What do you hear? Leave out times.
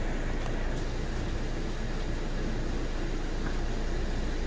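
Steady background hiss with a low hum, like a room fan or air conditioner, with no distinct events.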